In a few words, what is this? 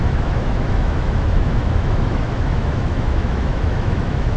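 waterfall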